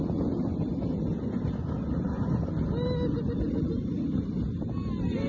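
Battambang bamboo train (norry) running along the rails: a loud, steady rumble of its small petrol engine and wheels on the track, with wind on the microphone. Short voice calls about three seconds in and near the end, as another cart passes.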